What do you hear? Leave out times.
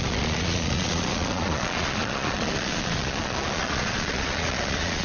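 City street traffic: cars and other vehicles running along the road.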